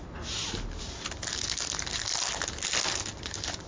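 Foil trading-card pack wrapper being torn open and crinkled by hand, in a run of crackly bursts starting about one and a half seconds in and loudest near the end.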